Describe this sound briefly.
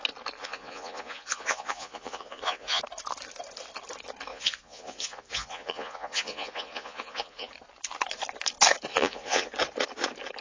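Close-miked wet chewing of a mouthful of curried rice and chicken feet: a dense run of small sticky mouth clicks, broken by a few short pauses.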